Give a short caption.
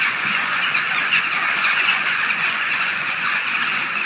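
A large rook colony cawing, with many birds calling over one another in a steady, unbroken din.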